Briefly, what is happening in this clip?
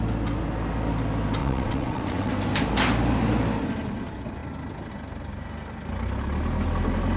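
JCB 3DX backhoe loader's diesel engine running while the machine works, its revs rising and falling several times.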